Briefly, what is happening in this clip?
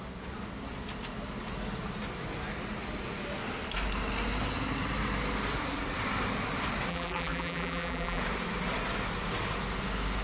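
Bicycle riding over brick paving, with wind buffeting the microphone, the bike rattling and creaking, and a box truck's engine running close alongside.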